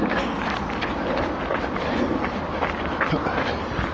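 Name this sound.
footsteps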